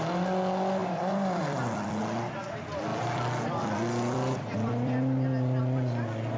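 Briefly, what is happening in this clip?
A classic rally car's engine revving hard and falling back again and again as it is driven around a dirt course.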